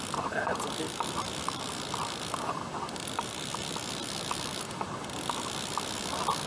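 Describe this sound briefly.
Fishing reel being cranked under load, with many sharp, irregular clicks as a hooked rockfish is reeled up from deep water.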